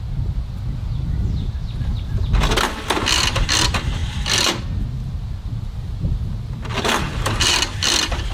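Toy slot machine going through its spin: a steady low whir with two runs of short, bright jingling bursts, about four in each, near the middle and again near the end.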